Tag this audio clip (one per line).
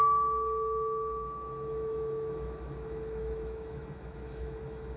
bell
Gong